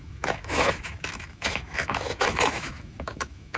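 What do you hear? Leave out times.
Scissors trimming the overhanging edges of stickers off a paper planner page: an irregular series of short snips, with paper scraping and handling in between.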